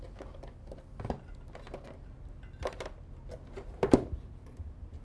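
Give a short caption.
Irregular clicks and knocks of EMT equipment (pocket mask and oxygen gear) being handled and checked.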